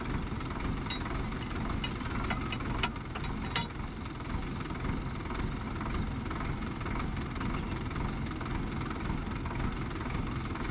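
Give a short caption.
Farm tractor diesel engine idling steadily.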